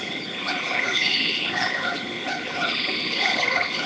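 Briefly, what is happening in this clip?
Evening wetland chorus of frogs calling continuously, with Canada geese honking repeatedly through it.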